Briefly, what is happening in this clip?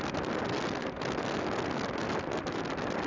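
Wind rushing and buffeting over the microphone of a camera on a motorcycle cruising at highway speed, with the motorcycle's running and road noise underneath; steady throughout.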